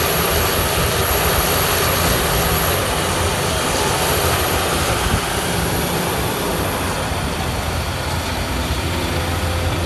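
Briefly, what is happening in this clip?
Diesel engines of a Cat 330 hydraulic excavator and a BMC 827 Pro dump truck running steadily on an earthworks site.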